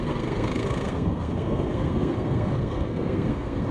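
Coleman CT200U-EX pit bike's small single-cylinder four-stroke engine running steadily at high revs while the bike is ridden under load, near its top speed.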